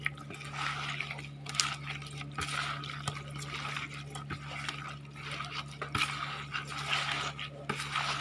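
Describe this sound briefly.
Gloved hands mixing raw fish pieces with cooked rice in a basin: continuous, irregular wet squishing and rustling with small clicks as the pieces are turned over.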